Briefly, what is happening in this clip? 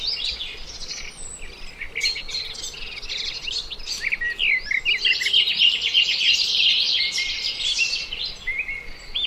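Many small birds chirping and twittering together in a dense, continuous chorus that swells and dips with brief lulls.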